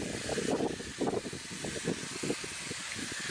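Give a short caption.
Garden-hose pistol nozzle spraying a jet of water onto an air-conditioner condenser coil: a steady spray hiss with water splashing off the fins.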